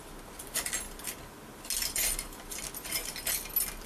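Crochet hooks clinking and rattling against each other as someone rummages through them, in several short clusters of clinks.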